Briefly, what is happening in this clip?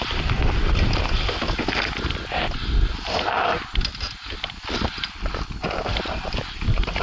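Mountain bike rolling down a rocky forest singletrack: a steady rush of tyre and air noise with a dense, irregular clatter of knocks as the wheels hit rocks and roots and the frame and camera mount rattle.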